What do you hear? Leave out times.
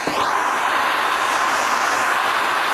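Gas torch flame hissing steadily as lead body solder is heated on a car door bottom.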